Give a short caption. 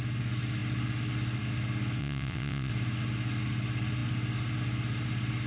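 A steady low hum with a few pitched tones in it, unchanged throughout, with faint, scattered light clicks and taps of small plastic model parts being handled.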